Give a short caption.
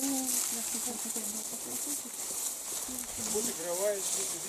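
Indistinct voices of several people talking quietly among themselves outdoors, with no clear words.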